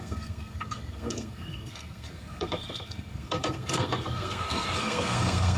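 Small clicks and rattles of cables being handled and an RCA plug being pushed into a TV's AV input jack, with a cluster of clicks about halfway through. Near the end a steady low hum and hiss comes up.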